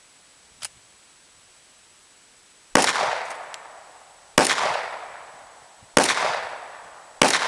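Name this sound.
pistol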